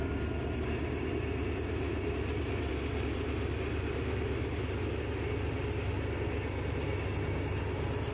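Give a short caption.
Two diesel locomotives hauling a loaded oil train slowly upgrade, their engines working under load with a steady low rumble.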